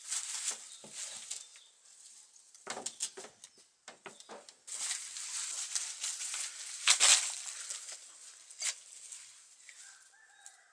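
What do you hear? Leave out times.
Dry leaf litter and wood chips crunching and rustling underfoot.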